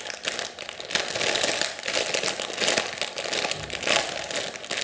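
Clear plastic packaging bag crinkling and crackling as a foam squishy toy is squeezed and turned inside it; the crackling dies down near the end.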